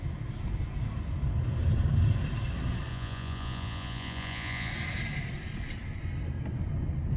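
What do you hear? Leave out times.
Car driving on city streets, heard from the moving car: a steady low rumble of engine and road.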